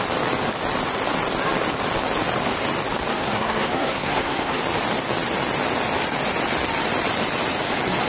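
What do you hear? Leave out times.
Heavy rain falling steadily on a paved road and the fields beside it: a dense, even hiss with no letup.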